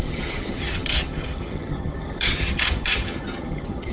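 Tarot cards handled on a tabletop: a handful of light, sharp taps and slaps as cards are picked up and laid down, with faint rustling of card stock between them.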